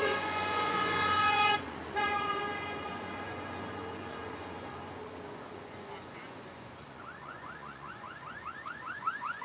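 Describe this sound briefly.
Car horns honking in several loud blasts over the steady sound of slow-moving traffic.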